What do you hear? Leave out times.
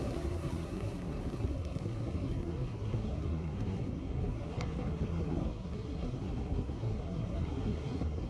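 Moto Guzzi Stelvio's V-twin engine running at steady cruising speed, under a dense rush of wind and road noise.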